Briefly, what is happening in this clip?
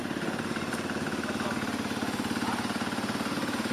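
Off-road motorcycle engine running steadily at low revs with a rapid beat.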